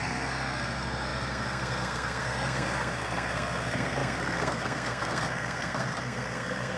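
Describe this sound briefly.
Yanmar tractor's diesel engine running steadily.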